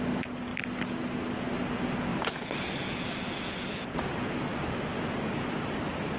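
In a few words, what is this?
forest ambience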